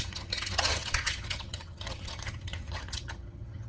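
Small pin packaging of paper card and plastic crinkling and rustling as it is unwrapped by hand, busy for about two seconds, then only a few faint crackles.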